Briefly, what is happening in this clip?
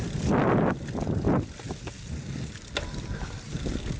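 GT Avalanche mountain bike ridden over a dirt trail: tyres rumbling over the ground and the bike rattling with small clicks.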